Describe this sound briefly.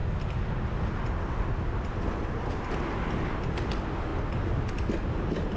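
City street traffic noise heard from a moving bicycle, with a steady low rumble of wind on the action camera's microphone.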